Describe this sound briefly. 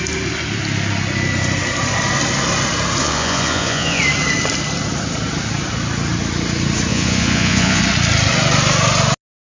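Steady outdoor background rumble and hiss.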